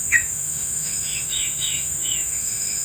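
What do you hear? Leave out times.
Streamside insects, crickets or cicadas, buzzing steadily and high-pitched.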